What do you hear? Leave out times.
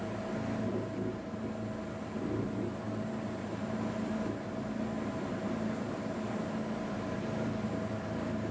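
Inclined (funicular-style) elevator car in motion along its track, heard from inside the car: a steady mechanical hum with a constant low drone and a few steady higher tones, unchanging throughout.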